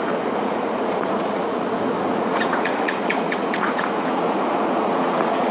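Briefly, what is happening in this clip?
Continuous high-pitched trilling of crickets, with a few faint taps and scrapes from a spatula stirring thick halwa in a steel pan.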